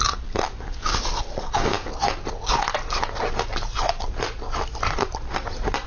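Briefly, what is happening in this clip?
Frozen passion fruit ice, seeds and all, being bitten and chewed: a dense, continuous run of sharp crunches and cracks as the hard ice breaks between the teeth.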